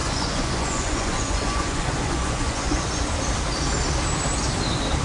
Sirens in the background.
SD-702, Me-64, NOS
Uccle, Belgium, 10 January 2012